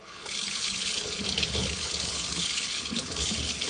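Kitchen faucet turned on and running into a stainless steel sink, the stream splashing over hands rinsing a chicken bone. The flow builds up over the first half second, then runs steadily.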